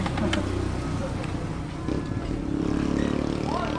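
A motor vehicle's engine passing on the road close by, a low drone that swells to its loudest about three seconds in.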